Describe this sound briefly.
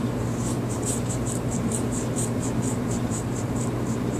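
Fingers scratching a beard.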